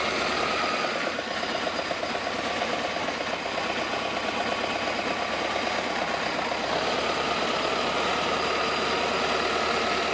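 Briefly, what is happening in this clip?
Turbocharged LTZ T-40 tractor's diesel engine running steadily under load while its rear-mounted rotary tiller churns through soil.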